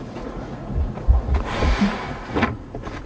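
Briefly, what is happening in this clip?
Cardboard hobby boxes and their plastic wrap being handled: a quiet rustle with a few short taps as the boxes knock against each other and the table.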